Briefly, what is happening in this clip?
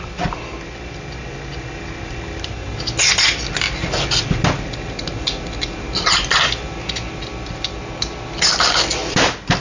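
Small clicks, taps and scrapes from a carburetor off a Johnson 15 hp outboard being handled and its moving parts worked by hand after oiling.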